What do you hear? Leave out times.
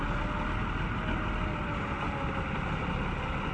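Engine of a tracked all-terrain vehicle running steadily as it pushes through broken river ice.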